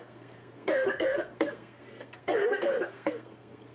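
A person coughing in two harsh hacking bouts, one about a second in and another at about two and a half seconds.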